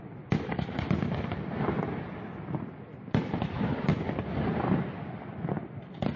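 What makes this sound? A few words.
fireworks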